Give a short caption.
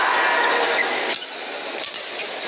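Badminton rackets striking a shuttlecock in a pre-match warm-up: sharp pops at irregular intervals over the steady murmur of the arena.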